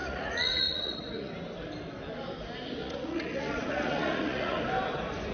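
Voices of coaches and spectators calling out across a gym that echoes, with a heavy thump at the very start.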